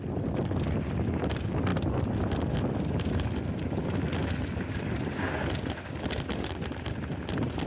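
Wind buffeting the microphone over the steady rumble of mountain bike tyres rolling on a dry dirt trail, with many small clicks and rattles from the bike and loose grit.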